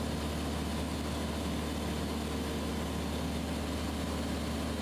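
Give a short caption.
Cessna's single piston engine and propeller running steadily in flight, heard inside the cabin as a constant low drone over a steady rush of air and engine noise.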